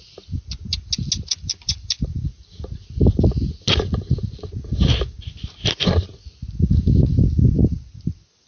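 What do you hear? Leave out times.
Low, uneven rumbling of wind and handling on the microphone.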